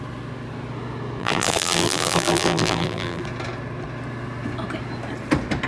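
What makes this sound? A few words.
baking tray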